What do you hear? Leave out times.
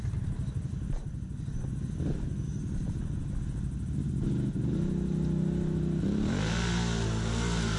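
ATV engines running steadily under load.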